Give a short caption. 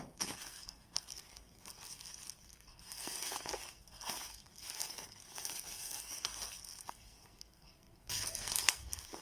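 Plastic bubble wrap crinkling and crackling as hands handle and pull it open, with irregular sharp clicks and some tearing.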